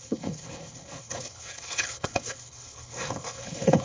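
A pine box side board being set down and shifted against a plywood block: wood rubbing and scraping on wood, with a few sharp knocks, the loudest near the end.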